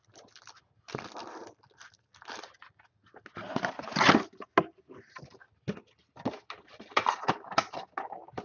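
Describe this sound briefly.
Cardboard trading-card boxes being opened by hand and their wrapped card packs pulled out and stacked: irregular bursts of rustling, crinkling and scraping with short pauses between.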